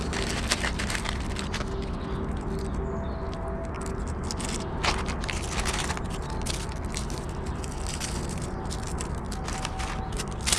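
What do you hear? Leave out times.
Rustling and crackling of a food packet being handled and emptied into a steel mug, in a run of short clicks.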